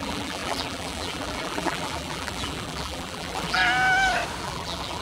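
A cat meowing once, about three and a half seconds in: a single call about half a second long.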